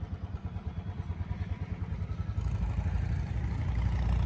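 Royal Enfield Bullet's single-cylinder engine running with a steady low thump, getting louder over the last couple of seconds as the bike is ridden off.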